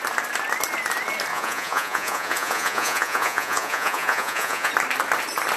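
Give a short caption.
Audience applauding.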